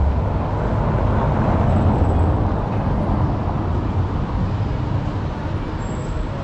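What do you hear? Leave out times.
Street traffic noise.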